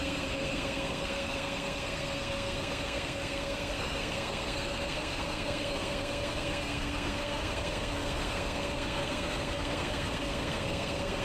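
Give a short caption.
Brushless motors and propellers of an MJX Bugs 3 quadcopter on a 2S battery in flight, heard from the camera mounted under the drone: a steady whine over a hiss of prop wash.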